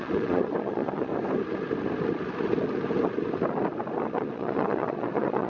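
Loud wind buffeting on the camera microphone from a moving game-drive vehicle on a dirt track, with the vehicle's engine and road noise underneath.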